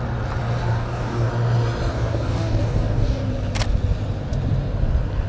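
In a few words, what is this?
car engine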